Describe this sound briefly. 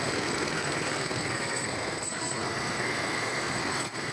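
Dense city motorbike traffic: many small scooter and motorbike engines running and idling close by, with cars passing, a steady rattling din.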